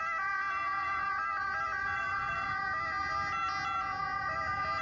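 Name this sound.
ambulance siren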